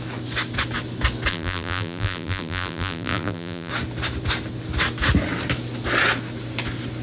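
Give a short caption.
Paper towel rubbing wax over small wooden cutouts in quick, irregular strokes, applied as a barrier before paste and transfer. The strokes are faint and scratchy.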